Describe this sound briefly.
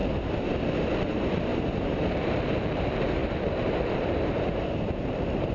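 Airflow buffeting the microphone of a paraglider's harness-mounted camera in steady gliding flight: a loud, even, low rumble of wind noise.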